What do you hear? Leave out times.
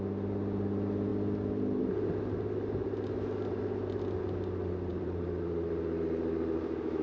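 Exhaust of a 2018 Ford Raptor's twin-turbo 3.5-litre EcoBoost V6, fitted with an SPD Trombone resonator delete and a Borla ATAK muffler, giving a steady low note at light throttle while the truck rolls slowly.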